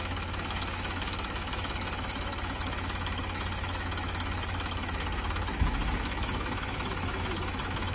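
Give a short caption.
Heavy diesel engine running steadily.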